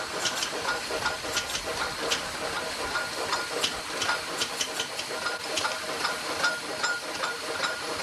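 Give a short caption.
Steam hissing steadily from a Fowell steam traction engine raised in steam, its smokebox open with no chimney fitted.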